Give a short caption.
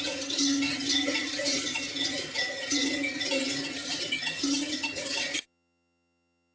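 Many cowbells on a grazing herd of cattle clanking and jangling continuously, with bells of several pitches overlapping.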